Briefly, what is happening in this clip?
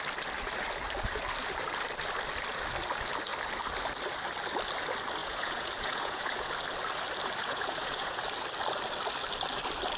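Mountain stream flowing: a steady rushing of water with small splashes scattered through it.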